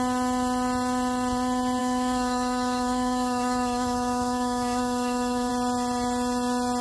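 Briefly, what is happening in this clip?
Air scribe buzzing steadily as its needle chips rock away from a fossil leaf.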